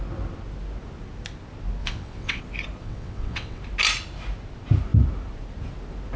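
Metal parts of a pistol being disassembled by hand: several light clicks as the barrel and guide rod are worked out of the slide, and a louder metallic scrape about four seconds in. About a second later come two dull thuds as the parts are set down on the mat.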